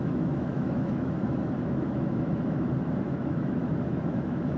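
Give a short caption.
Steady drone of a jet airliner's engines and airflow heard inside the passenger cabin in flight.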